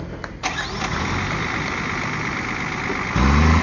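Motor vehicle engine running, its revs climbing, with a louder surge of rising engine pitch about three and a half seconds in.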